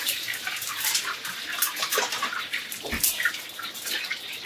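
Water rushing and splashing in a kitchen, loudest at the start, with scattered clinks and knocks of pots and utensils.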